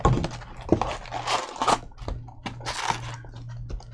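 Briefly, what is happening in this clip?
Trading card packaging being torn open by hand: wrappers and box wrap tear and crinkle in repeated short bursts.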